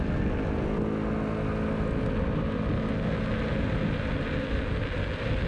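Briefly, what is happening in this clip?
Inmotion V10F electric unicycle riding on asphalt: heavy wind rumble on the microphone and tyre noise.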